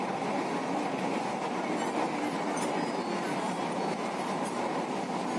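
Kochi Metro train running at speed on its elevated track, heard from inside the car: a steady rumble of wheels on rail and car noise.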